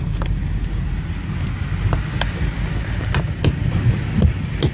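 Plastic cabin air filter access cover being pressed into place, with a few sharp clicks in the second half as its clips snap shut, over a steady low rumble.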